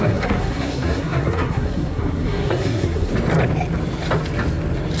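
Kato crawler excavator's diesel engine running steadily while it works earth, with a few scattered knocks.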